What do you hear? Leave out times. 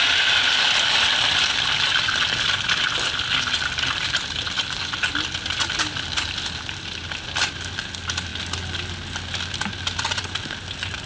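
An egg slid into hot oil in a wok.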